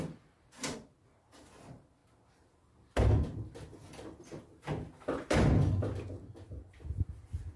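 Two loud metal bangs with a short ringing tail, about two and a half seconds apart, among lighter clicks and knocks: metal door hardware being handled and fitted on a VW single cab truck's door.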